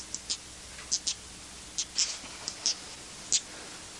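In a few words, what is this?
steel balls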